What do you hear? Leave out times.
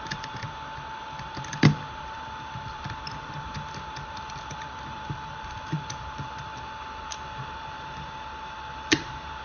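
Scattered sharp clicks and taps of a precision screwdriver and small screws on a drone remote controller's plastic housing.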